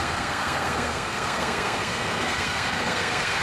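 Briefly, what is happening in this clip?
Freight train of intermodal flat wagons loaded with tank containers rolling past at speed.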